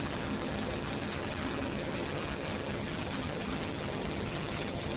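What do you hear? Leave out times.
Malwa Agro Industries tokri-model thresher running at a steady speed: a loud, even rushing noise with a constant low hum underneath, no change through the whole stretch.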